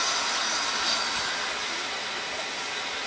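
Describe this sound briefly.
A steam locomotive hissing steam in a steady, loud rush.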